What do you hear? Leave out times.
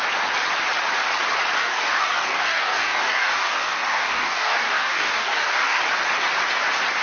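Audience applauding: a few scattered claps.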